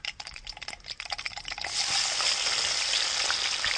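Mustard seeds crackling and popping in hot coconut oil, then about two seconds in a sudden, louder, steady sizzle as shallots go into the oil.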